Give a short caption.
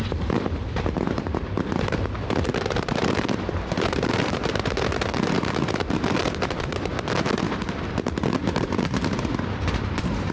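Fireworks display firing continuously: a dense run of bangs and crackles.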